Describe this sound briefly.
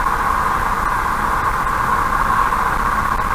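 Steady road and tyre noise of a car cruising on an asphalt highway at about 80 km/h, heard from inside the cabin as an even, unbroken hiss with a low rumble beneath.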